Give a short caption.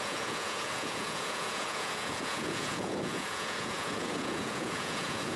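John Deere S680 combine's diesel engine and threshing machinery running steadily while harvesting corn.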